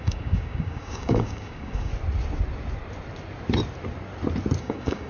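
Stones knocking against stones as rocks are set down into a line: two sharp knocks, about a second in and near four seconds in, then a few lighter clacks.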